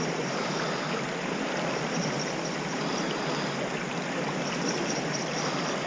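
Creek water running steadily, a faint, even rush, with a faint high-pitched flickering chirping above it.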